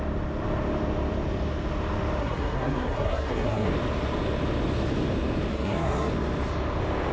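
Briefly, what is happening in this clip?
Engine of the filming vehicle running steadily at cruising speed, with wind and road noise on the microphone.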